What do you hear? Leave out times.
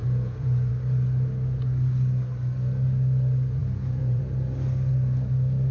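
Small boat's engine running steadily under way, a constant low hum, with water rushing and splashing past the hull.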